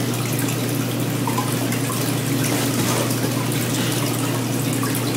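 Aquarium filter and pump running: water steadily trickling and bubbling with many small drips, over a constant low hum.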